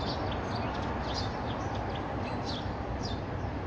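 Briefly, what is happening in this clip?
Eurasian tree sparrows chirping.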